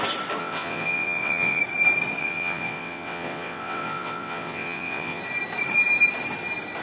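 Plastic bag sealing and cutting machine with a robot arm running in production: a rhythmic mechanical clacking about twice a second, with thin high whistling tones coming and going.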